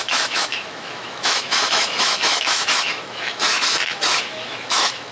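Paint being applied to a foam RC jet airframe in quick, short strokes: a run of brief scratchy hisses in clusters, with short pauses between them.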